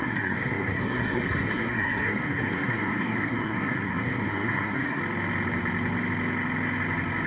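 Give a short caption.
Amutec red tractor kiddie ride running, giving a steady engine-like drone with a held hum.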